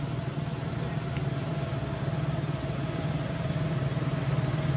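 An engine idling steadily, a low even hum that grows a little louder toward the end.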